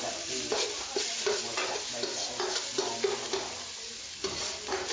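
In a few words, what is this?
frying food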